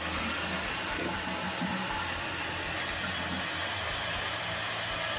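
Mansfield toilet flushing, then its tank refilling through the ballcock float valve: a steady rush and hiss of water, with a single click about a second in.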